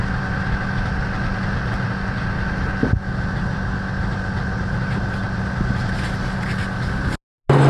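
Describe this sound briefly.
Snowmobile engine idling steadily.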